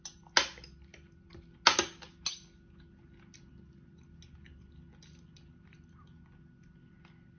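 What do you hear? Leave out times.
Metal spoon and fork clinking against the bowls and plate during a meal: a scattered series of sharp clinks.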